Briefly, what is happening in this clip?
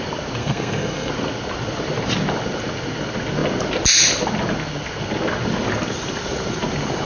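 HHO generator and its water bubbler running with a faint steady bubbling hiss.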